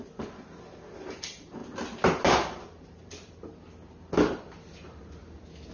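Cardboard shipping box being opened with a small knife and its flaps pulled back: a few short, sharp scrapes and rustles of cardboard, the loudest about two seconds in and another about four seconds in.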